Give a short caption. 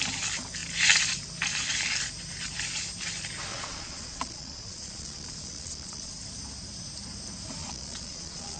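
Long-tailed macaques handling and eating food on dry ground.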